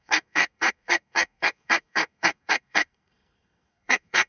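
Duck call blown by a hunter: about a dozen short, even quacks at about four a second, then a pause of about a second and three more quacks near the end.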